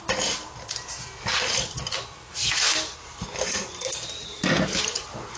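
Card stock being handled and slid about on a craft cutting mat: scattered soft rustles and light clicks, with one louder knock about four and a half seconds in.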